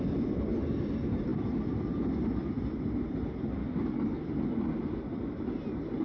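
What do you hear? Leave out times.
R46 subway train pulling out and receding along the track, its wheels and running gear rumbling steadily.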